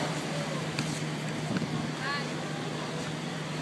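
Steady low hum of road traffic, with faint brief snatches of voices.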